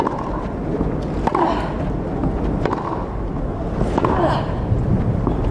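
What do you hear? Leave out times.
Tennis rally.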